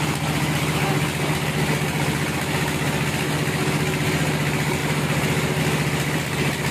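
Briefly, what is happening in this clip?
Band sawmill running with a steady, even drone from its drive while a log is fed through the band blade.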